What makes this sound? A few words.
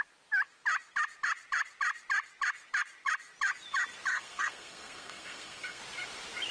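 turkey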